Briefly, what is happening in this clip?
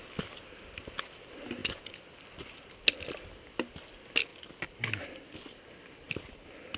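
Hiking footsteps and the sharp, irregular clicks of trekking-pole tips striking rock on a stony trail, over a steady background hiss.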